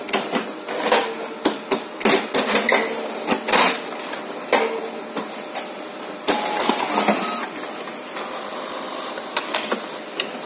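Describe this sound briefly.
HP Designjet 130 wide-format inkjet printer running a printhead alignment print, with its carriage and paper feed mechanism working.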